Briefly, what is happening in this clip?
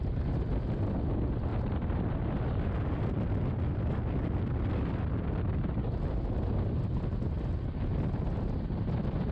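Heavy wind rushing over a microphone held outside a fast-moving Rajdhani Express train, with the train's steady running noise underneath.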